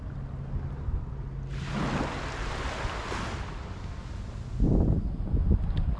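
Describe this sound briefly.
Small waves washing up onto a sandy beach, swelling and fading.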